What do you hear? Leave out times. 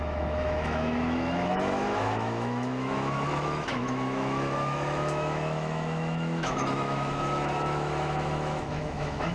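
Renault Clio Rally5 rally car's turbocharged 1.3-litre four-cylinder engine, heard from inside the cabin, held at high revs on the throttle for a long stretch.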